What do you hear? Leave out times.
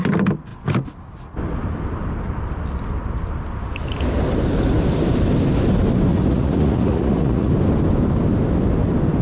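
Plastic food containers and a chilly bin's lid being handled.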